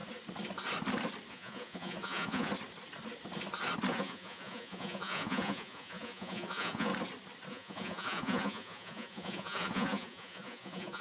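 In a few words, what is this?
crimping machine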